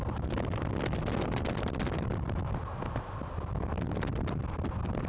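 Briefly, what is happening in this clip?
Steady road and engine noise of a car driving along, a heavy low rumble with wind buffeting and crackling on the microphone throughout.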